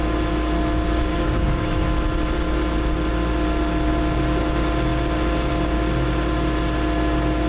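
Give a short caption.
Caterpillar C7 diesel engine of a bucket truck running steadily to drive the hydraulic pump for the Hi-Ranger boom, with a steady whine over the engine's rumble as the boom moves.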